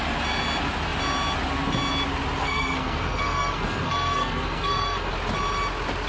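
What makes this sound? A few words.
reversing beeper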